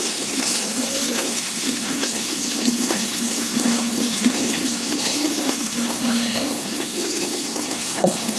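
A steady hiss with faint distant voices underneath, and one sharp tap a little before the end.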